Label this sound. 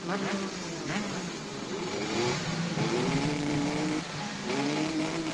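motorcycle engine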